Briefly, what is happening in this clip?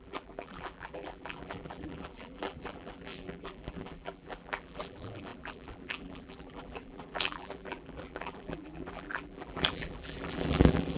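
Close-miked chewing of chicken and fried rice: a steady run of small wet clicks, crunches and lip-smacks.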